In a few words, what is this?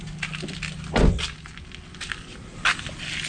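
car door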